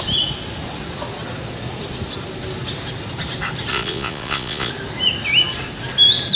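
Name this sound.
bird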